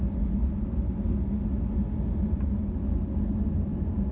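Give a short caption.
Airliner takeoff roll heard from the cabin over the wing: the Airbus A320neo's Pratt & Whitney geared turbofans at takeoff thrust, with runway rumble, giving a loud steady rumble and hum.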